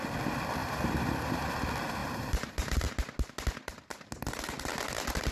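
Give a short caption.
TNT Magic Seashell fan fountain firework burning: a steady hissing spray of sparks with a few single pops.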